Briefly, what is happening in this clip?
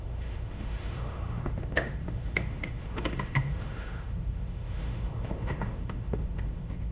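Scattered light clicks and taps as the cover of a Honeywell pneumatic wall thermostat is handled and fitted back onto it, over a faint steady low hum.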